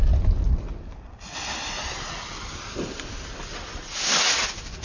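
A low rumble in the first second, then a small salute rocket hissing steadily for a couple of seconds. About four seconds in it lifts off with a short, loud whoosh, trailing gold sparks.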